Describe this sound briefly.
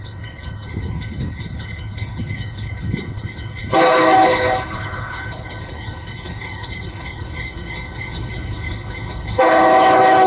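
GE B23-7 diesel locomotives' multi-chime air horn sounding four blasts, long, long, short, long: the grade-crossing signal. After the last blast, the locomotives' diesel engines and the wheels of the passing locomotives and covered hopper cars run past steadily and louder.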